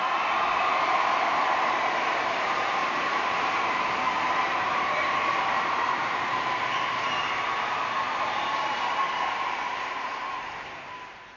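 A steady rushing noise with a faint high hum, fading out over the last couple of seconds.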